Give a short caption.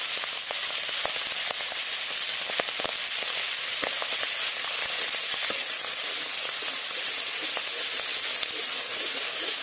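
Mussel meat sizzling as it fries in hot oil in a steel wok, stirred now and then with a utensil.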